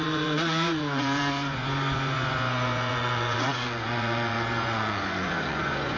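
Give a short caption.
Honda CR125's single-cylinder two-stroke engine under way, revs climbing and falling again and again, with a few short breaks between climbs as the throttle is shut for gear changes. The owner says the clutch is burnt.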